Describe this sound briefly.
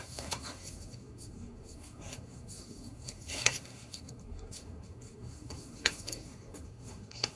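A sheet of paper being folded into a paper airplane: fingers sliding along the paper and pressing the creases, faint irregular rustles and crinkles.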